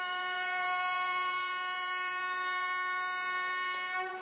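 Train horn sounding one long, steady blast that lasts about five seconds.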